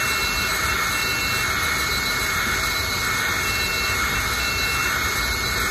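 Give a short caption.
Ortur Laser Master 3 diode laser engraver running a grayscale engraving job on a metal dog tag.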